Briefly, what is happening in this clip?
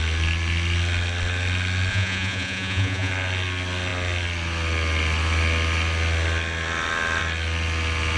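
Paramotor engine and propeller running in flight, its pitch easing down and back up a few times as the engine speed changes.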